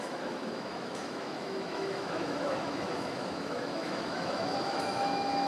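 A Melbourne tram running past on the street: a steady rolling rush with a thin, high, steady whine.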